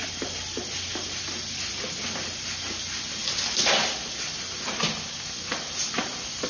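Trigger spray bottle of glass cleaner squirting along the epoxy cap seal of a wall crack to find air leaks: a few short sprays, the loudest about three and a half seconds in and another about five and a half seconds in, over a steady faint hiss.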